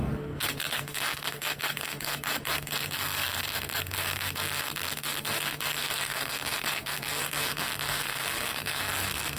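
MIG welding arc on steel flat bar, crackling densely and steadily as a bead is run along a bevelled butt joint. The arc strikes about half a second in.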